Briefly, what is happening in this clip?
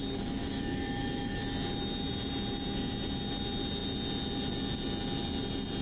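Boeing CH-47 Chinook heard from inside its cabin in flight: a loud, steady drone of the twin turbine engines and rotors with constant high whining tones over a rush of air through the open rear ramp.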